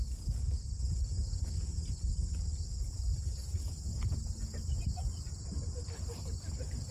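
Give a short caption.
Steady high-pitched insect chorus, typical of field crickets, with faint rustling and soft thuds of the hunters handling the birds and a few faint voices.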